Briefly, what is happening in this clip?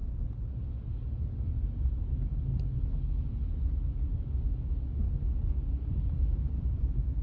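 Car cabin road noise.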